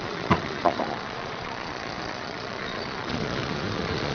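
Motor vehicle noise: a steady engine and road hum, with two short sharp knocks about half a second in and a low engine drone growing near the end.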